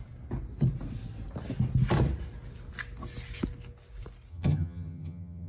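A few short knocks and clicks of a Harley-Davidson touring saddlebag's hard lid and latch being handled as the bag is opened, the loudest about two seconds in.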